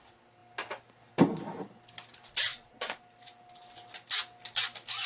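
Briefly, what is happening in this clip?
Tool-handling noises.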